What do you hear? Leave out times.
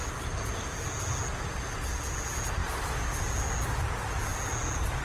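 An insect chirping outdoors.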